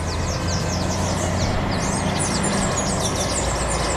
AVes y Gallos cerca del lugar de hospedaje.
Casanare, Colombia, June 2013